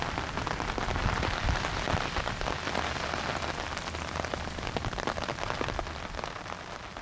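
Heavy rain mixed with hail pelting pavement and grass: a steady hiss of rain dotted with many sharp ticks of stones striking. It eases slightly near the end.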